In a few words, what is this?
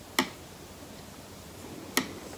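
knitting needles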